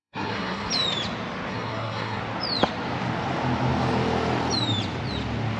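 Street ambience: a steady low traffic rumble that swells in the middle as a vehicle goes by, with a bird giving short high downward chirps several times. One sharp click about two and a half seconds in.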